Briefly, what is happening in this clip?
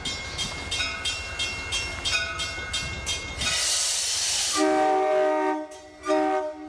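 Amtrak passenger train's horn blowing a chord in several blasts.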